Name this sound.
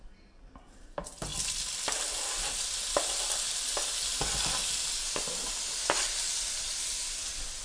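frying food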